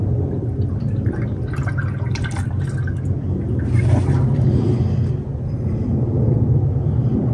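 Automatic transmission fluid poured from a plastic jug into a funnel in an engine's oil filler, a faint steady trickle of liquid over a low hum.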